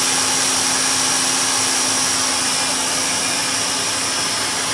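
A pump running steadily on a pressurised water line: an even hiss with a constant low hum.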